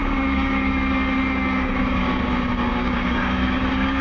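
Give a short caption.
BMW S1000RR's inline-four engine running hard at high revs on track, heard from a camera mounted on the bike. Its note rises and falls gently with the riding, over a steady rush of wind on the microphone.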